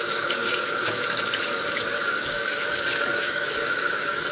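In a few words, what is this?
water tap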